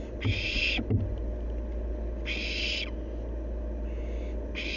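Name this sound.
barn owl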